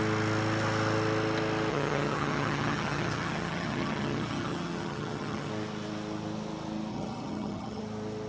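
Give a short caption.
Honda HR17 rotary lawnmower's four-stroke engine running steadily while the mower is pushed across the grass cutting, its sound fading gradually as it moves away.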